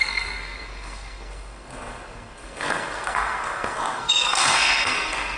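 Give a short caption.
Table tennis ball clicking off the bats and the table, several of the bounces ringing with a short high ping.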